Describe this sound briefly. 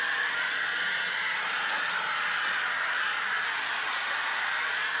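Handheld electric air blower running steadily, a loud rush of air with a faint high whine, blowing dust off a workbench mat.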